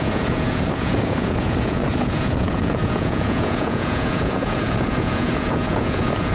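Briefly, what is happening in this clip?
Twin 250 hp outboard motors running at speed, a steady engine whine under a loud rush of wind on the microphone and water past the hull.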